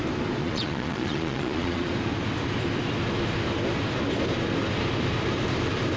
Soundscapes > Other
Field recording of a passing CSX intermodal train in Ridgefield Park, NJ. Recorded with a Zoom H9 Essential recorder. Audio edited in AVS Audio Editor.